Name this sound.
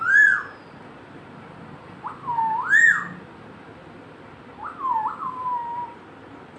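parrot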